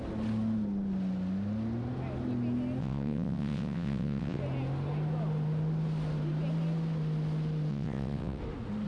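Jet ski engine running at speed, its pitch rising and falling with the throttle, then holding steady for a few seconds before dropping away near the end, with wind buffeting the microphone and water spray.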